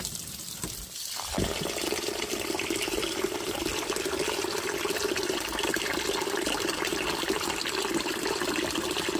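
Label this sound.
running water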